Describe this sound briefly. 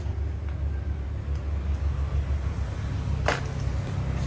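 A steady low rumble under the clatter of hollow plastic play balls shifting and the rustle of plastic blister packs as a hand digs through a box of balls.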